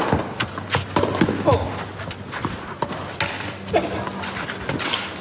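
Tennis rally on a clay court: sharp pops of racket strings striking the ball, about a second apart, with ball bounces and footsteps between, over a hushed crowd.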